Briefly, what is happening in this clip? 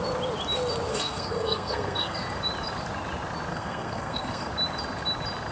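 Small birds calling with short, high, repeated chirps, over a steady outdoor background.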